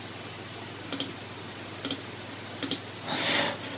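Three faint clicks of a computer mouse about a second apart, each a quick double click, over near silence, with a soft breath near the end.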